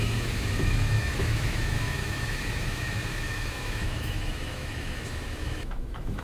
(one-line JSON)
{"title": "refrath, siebenmorgen, schuster", "description": "beim schuster, morgens - kundengespräch und arbeitsgeräusche von maschinen\nsoundmap nrw:\nsocial ambiences/ listen to the people - in & outdoor nearfield recording", "latitude": "50.96", "longitude": "7.11", "altitude": "76", "timezone": "GMT+1"}